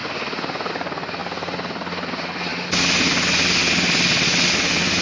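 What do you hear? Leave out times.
KUH-1 Surion twin-turboshaft helicopter running.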